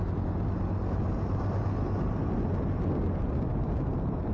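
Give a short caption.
Motorcycle riding along a road, heard from the rider's own bike: a steady low engine hum buried under heavy wind rumble on the microphone.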